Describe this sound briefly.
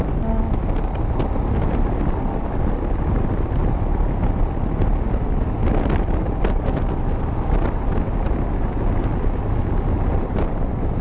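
Steady wind buffeting on the microphone over a motorcycle's engine and tyres, riding along at road speed.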